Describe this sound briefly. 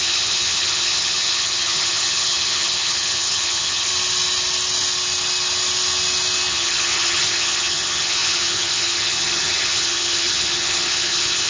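Cordless drill spinning a wool buffing pad against a plastic guitar pickguard coated with rubbing compound.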